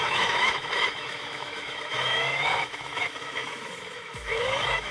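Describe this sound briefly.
RC truggy's motor, heard from on board as the car races, whining up in pitch again and again as it accelerates, with short drops in between.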